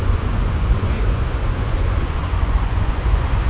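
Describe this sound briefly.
Steady road traffic noise from a busy city avenue: a constant low rumble of passing vehicles.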